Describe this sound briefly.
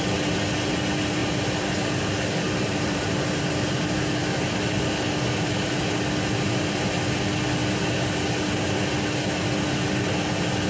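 Fokker 100 jet airliner parked with a turbine running.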